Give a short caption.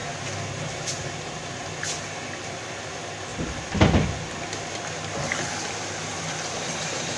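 Front-loading washing machine tumbling its drum through the wash, motor running and water sloshing, with a couple of dull thumps.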